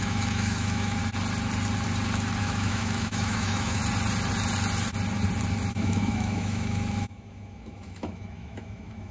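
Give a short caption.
Onions, tomatoes and other vegetables frying in hot oil in a stainless steel pan: a steady sizzle that drops away and returns several times, with occasional light clicks against the pan.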